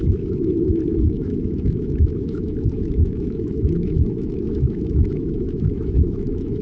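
Muffled, low underwater-style ambience: soft low thumps about once a second under a dull rumble, with faint slow gliding moaning calls.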